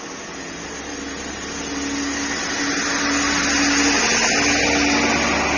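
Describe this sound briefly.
DB class 628 diesel multiple unit pulling out of the station. Its underfloor diesel engine drones and the wheels run on the rails, with a high whine above.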